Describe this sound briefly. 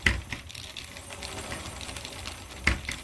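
Wooden treadle spinning wheel running.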